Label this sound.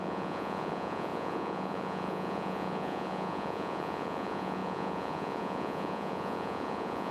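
diesel train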